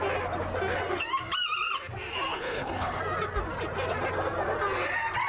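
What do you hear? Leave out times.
A flock of Mille Fleur Old English Game bantam chickens clucking and calling without a break, with bantam roosters crowing now and then over the hens' chatter.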